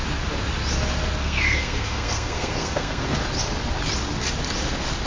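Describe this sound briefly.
Outdoor ambience.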